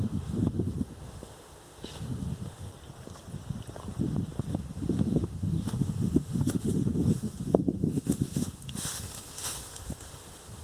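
Wind buffeting a phone's microphone in irregular low rumbles, with footsteps through grass and dry leaves and a few brief crisp rustles near the end.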